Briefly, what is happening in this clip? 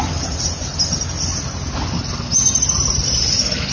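Insects chirping and trilling in a steady high-pitched chorus over a low steady rumble.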